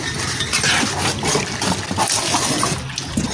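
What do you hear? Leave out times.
Hand tool scraping and clinking against the steel pan of a wheelbarrow while scooping out wet cement mortar.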